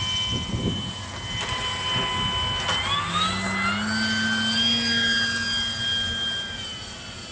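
Electric motor and propeller of a radio-controlled gyrocopter whining steadily, then rising in pitch about two and a half seconds in as the throttle opens for the takeoff run. It holds the higher whine, then fades near the end.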